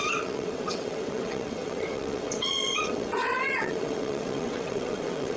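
Young kitten, about three weeks old, meowing: three short high cries, the last two close together. It is still hungry and crying for more food between syringes of a feeding.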